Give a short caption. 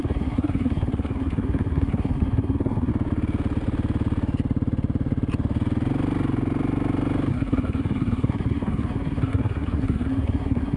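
Motorcycle engine running steadily while the bike is ridden along a rocky dirt trail.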